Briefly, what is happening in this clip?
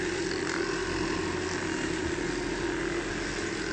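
Steady mechanical drone of radio-controlled model construction machines running, a whirring hum of small motors and gearing without a break.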